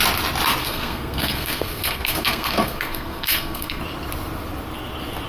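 Plastic biscuit packet crinkling as it is handled: a run of sharp, irregular crackles that stops about four seconds in.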